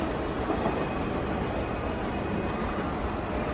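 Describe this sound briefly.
Electric commuter train running on the track.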